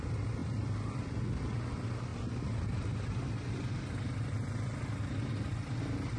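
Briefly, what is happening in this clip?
ATV (quad bike) engines running at a steady riding pace: a constant low engine hum under a rough noise, with no change in speed.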